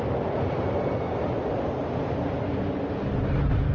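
Steady outdoor ambience: a noisy hiss and rumble with no distinct events. A deep rumble swells in the last half second.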